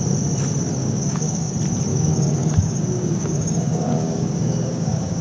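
Insects trilling in one steady, continuous high-pitched drone, with a few scattered light clicks and some low rustling underneath.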